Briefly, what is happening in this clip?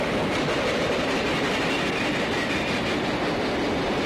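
A train passing close by, its cars rolling past the whole time with a loud, steady rumble.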